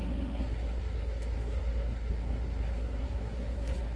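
A steady low rumble with a constant hum running underneath. A held pitched tone fades out in the first second.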